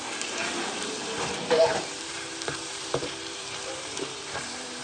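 Chopped tomato and onion sizzling in an oiled frying pan while being stirred, with a few short clicks of the stirring utensil against the pan.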